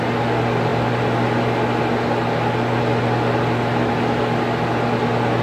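Steady electrical hum with two constant low tones over an even hiss, unchanging.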